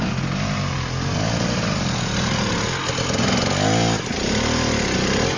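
Enduro dirt bike engine revving up and down with the throttle under load, its pitch rising and falling several times, heard from the rider's helmet.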